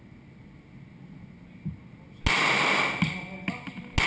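Two handgun shots about a second and a half apart, the first about halfway through and the second near the end, each ringing on in the echo of an indoor concrete range.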